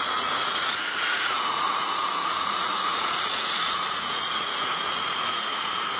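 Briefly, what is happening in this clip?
A steady hiss.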